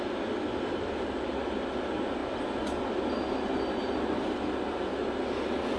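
Steady cabin noise inside a LiAZ 6213.65 articulated city bus, its engine and running gear humming evenly, with one brief click about two and a half seconds in.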